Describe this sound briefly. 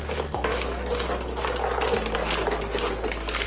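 Glass marbles clicking and rattling as they ride up the hand-cranked cardboard escalator steps and roll along cardboard tracks: a dense, irregular clatter.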